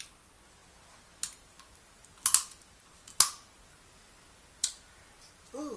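Eating and handling a seafood boil by hand. There are scattered sharp clicks, the two loudest about two and three seconds in, and a brief hum of the voice near the end, over a steady low background hum.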